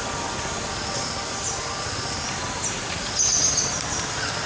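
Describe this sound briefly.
Outdoor scrub-forest ambience: a steady hum of insects with scattered short, high chirps.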